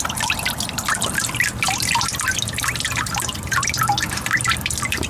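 Fuel dripping from the lower cowling of a 2011 Evinrude E-TEC 225 outboard into a container, a quick irregular patter of drops. The fuel is leaking out of the engine when the primer bulb is squeezed.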